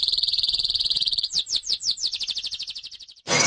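A songbird singing a high phrase: a few quick swooping notes, then a long, fast, even trill. The phrase repeats about one and a half seconds in and fades out near the end.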